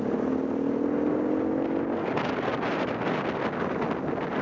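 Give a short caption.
Motorcycle engine running at speed.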